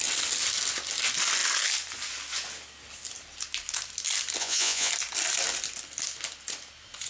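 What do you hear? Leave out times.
Foil trading-card pack wrappers being torn open and crinkled by hand, in irregular bursts of rustling.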